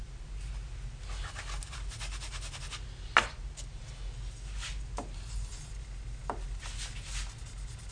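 Hand rubbing and scraping strokes on a copper printing plate, in three short spells, with a few sharp taps, over a low steady hum.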